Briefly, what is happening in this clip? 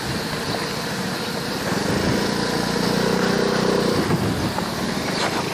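Yamaha Mio Gear S scooter's engine running faintly in the distance as it is test-ridden.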